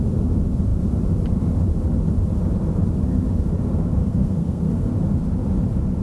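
Steady low rumble of engine and road noise heard from inside the cabin of a moving vehicle.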